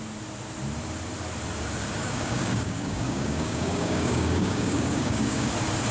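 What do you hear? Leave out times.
A 4x4 SUV's engine working under load as it climbs out of a rocky stream up a steep dirt bank, its pitch rising and falling with the throttle, over the steady rush of the stream.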